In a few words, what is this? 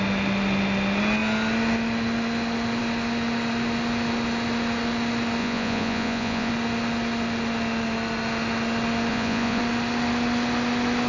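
rc plane motor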